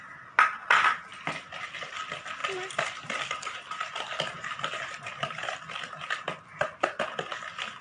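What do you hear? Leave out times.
Wire balloon whisk beating melted butter, curd and powdered sugar in a plastic bowl: a quick, continuous rattle and clicking of the wires against the bowl.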